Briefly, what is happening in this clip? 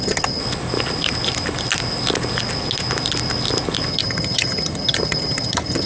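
Young Virginia opossum crunching dry cat food.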